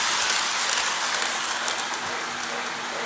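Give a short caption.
Lionel model trains running on metal track.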